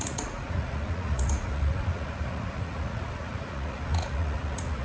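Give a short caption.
Computer mouse clicking.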